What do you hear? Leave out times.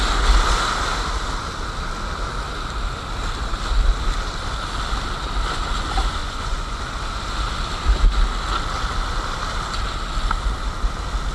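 Steady rush of whitewater from a rocky mountain river's rapids, heard from a kayak, under a low rumbling buffet on the microphone.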